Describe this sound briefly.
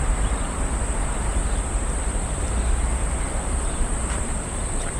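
Insects droning steadily in the trees: a continuous high, even buzz. Under it runs a low steady rumble, with a few faint short bird chirps here and there.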